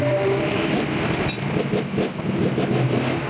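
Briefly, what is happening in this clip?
Steady running noise of a motor vehicle engine, with a few light clicks.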